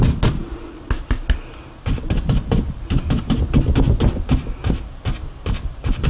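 Flat bristle paint brush dabbing and tapping on a stretched canvas, a quick run of soft thumps and bristly scratches, several a second, thinning out for a moment near the start.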